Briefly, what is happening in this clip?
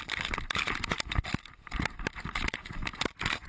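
A dog-mounted GoPro Hero2 being jolted and brushed as the dog runs through brush: rapid, irregular knocks and rattling over a steady scraping and rushing of branches and leaves against the camera housing.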